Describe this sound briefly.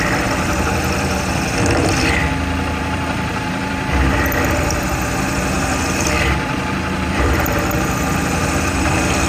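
Machine-tool motor running steadily, with repeated short, louder surges of metal cutting.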